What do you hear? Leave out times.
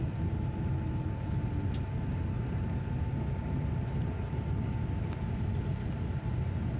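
Diesel coach bus engine running with a steady low rumble, heard from inside the passenger cabin.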